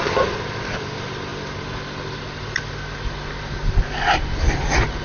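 Mostly quiet. One sharp click about halfway through, then a few short knocks and scrapes of a wooden spoon against the metal cooking pot near the end.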